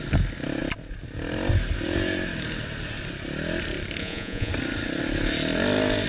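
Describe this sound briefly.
KTM 250 EXC two-stroke dirt bike engine under hard throttle, its pitch rising and falling again and again as the rider revs and shifts over rough trail.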